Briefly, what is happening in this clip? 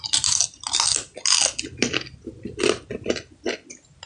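A person chewing mouthfuls of longganisa sausage and rice, in many short, irregular chews.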